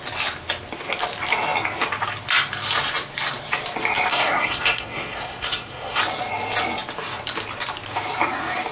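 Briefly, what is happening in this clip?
Close-miked eating sounds: biting kernels off a piece of fried Cajun corn on the cob and chewing.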